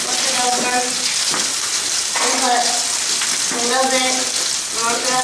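Steak sizzling in a hot frying pan, a steady hiss, with quiet voices coming and going over it.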